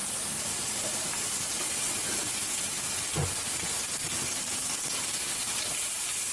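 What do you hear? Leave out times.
Chopped aromatics sizzling steadily in hot oil in a wok.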